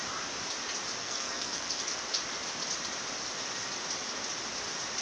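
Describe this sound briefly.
Steady rain, an even hiss dotted with many small, sharp drop taps.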